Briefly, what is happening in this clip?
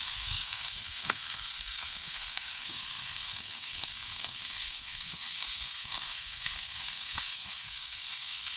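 Chicken pieces sizzling on a hot stone slab over a wood fire.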